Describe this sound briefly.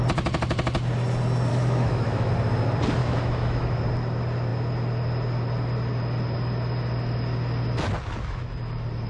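Tank engine running with a steady low drone and a high whine, while rapid gunfire comes in short bursts several times.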